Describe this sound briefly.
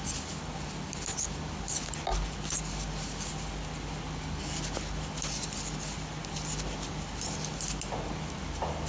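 Knitting needles clicking and tapping against each other as stitches are worked, in irregular light clicks.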